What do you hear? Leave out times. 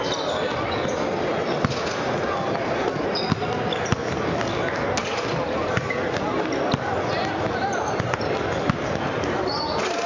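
Live basketball game sound in a large gym: a ball bouncing on the hardwood floor among sharp knocks and brief high squeaks, under steady chatter of players and spectators echoing in the hall.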